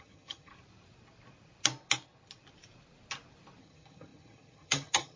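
Click-type torque wrench breaking over at its set torque, about 10 N·m, on the sprocket bolts: two sharp double clicks about three seconds apart, each a pair of clicks a quarter second apart, with a few lighter ticks between.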